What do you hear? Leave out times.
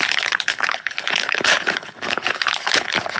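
Blind-bag wrapper crinkling and rustling as hands tear it open and handle it, in rapid irregular crackles.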